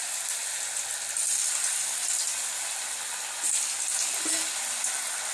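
Batter-coated cauliflower florets deep-frying in hot oil: a steady sizzle with crackles. It swells louder a couple of times as more pieces go into the oil.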